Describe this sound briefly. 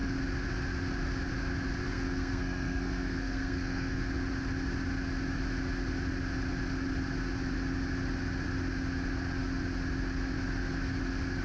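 Light aircraft's propeller engine running steadily in cruise, a constant loud drone with a steady low hum and a higher whine over it.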